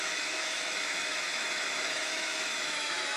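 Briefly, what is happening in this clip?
Cordless drill boring a hole into a tractor's steel frame, its motor whining steadily.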